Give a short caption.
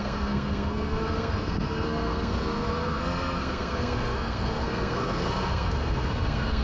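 Snowmobile engine running under way, its pitch rising and falling as the throttle changes, over a steady low rumble, with a few small knocks from the ride.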